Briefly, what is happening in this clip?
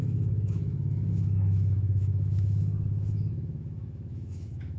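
A kitten purring close to the microphone.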